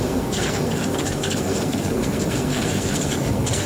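Felt-tip marker writing on paper: faint, short scratchy strokes of the marker tip over low room hiss.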